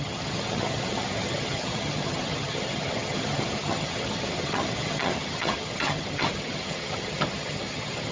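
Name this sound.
hammer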